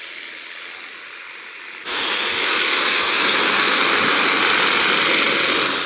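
Homemade battery-powered electric lawnmower driven into thick, tall grass: a loud, steady, hissing rush of the spinning blade cutting starts suddenly about two seconds in and drops away near the end.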